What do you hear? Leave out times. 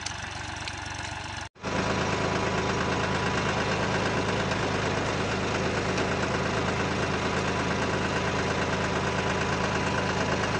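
Diesel tractor engine running steadily while it pulls a ridging implement through a field.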